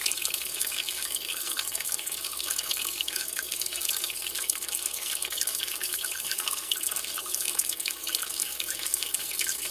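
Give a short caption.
Aquarium water trickling and splashing steadily, with a fine patter of drips: the circulation of the tank's filter.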